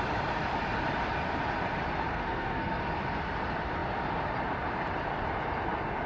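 Freight train's rear cars rolling away on the rails: a steady rumble of wheels on track that slowly fades.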